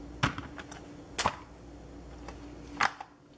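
Handling noise: three sharp clicks or taps, about a second apart and the last a little later, over a steady faint hum.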